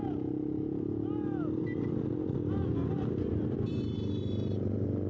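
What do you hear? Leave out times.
Motorcycle engine running steadily under way with road and wind noise.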